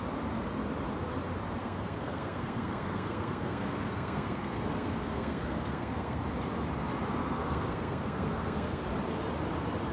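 Steady city street noise: road traffic running by on a busy street.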